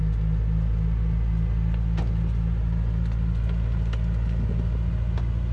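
Heavily loaded timber truck's diesel engine running steadily under load in mud, a loud, even low drone, with a few sharp wooden knocks.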